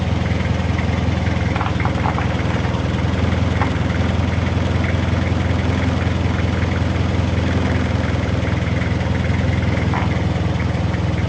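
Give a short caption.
Pickup truck engine idling steadily, with a few faint clicks over it.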